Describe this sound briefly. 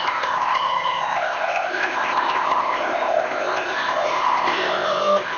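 A large crowd cheering and shouting, many voices over one another, with some clapping.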